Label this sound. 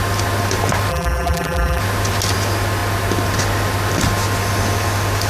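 MDF crate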